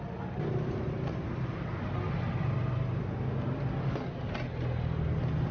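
A motor vehicle engine running in street traffic, a steady low hum that grows louder about half a second in, with a few light clicks over it.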